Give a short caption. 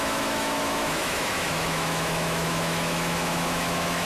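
A car's engine under hard acceleration, heard from inside the cabin.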